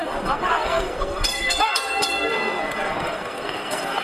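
Boxing ring bell struck a few times in quick succession about one and a half seconds in, its tone ringing on briefly, signalling the end of the round. Crowd voices and chatter run underneath.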